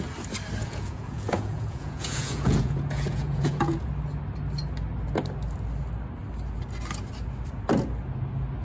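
Handling noise as a stainless steel bench scale frame and its packing are moved about in the box: scattered knocks and bumps, the two sharpest about two and a half and seven and a half seconds in, over a steady low hum.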